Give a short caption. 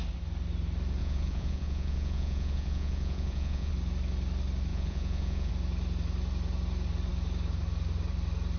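BMW RT boxer-twin engine started from cold.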